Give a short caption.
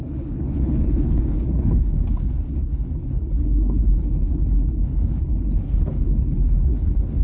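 Cabin sound of a Wuling Confero MPV being driven on a wet road: a steady low rumble of engine and tyres, with a few faint ticks here and there.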